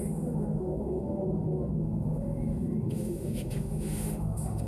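US Army AH-64 Apache attack helicopters flying past, a steady low rotor and engine rumble with a fast pulsing beat, plus a few short bursts of hiss.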